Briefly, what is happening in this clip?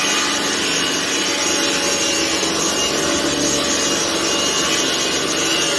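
Electric combination wood planer and thicknesser running with a steady hum as a plank is fed across its cutter bed.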